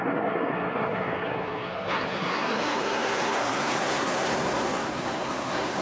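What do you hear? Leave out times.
A wash of surf-like noise with no tones in it, growing steadily brighter as it rises, like a slow filter sweep.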